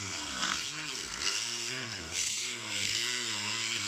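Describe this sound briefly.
Dremel rotary tool with a small cutting blade spinning up to a steady high whine.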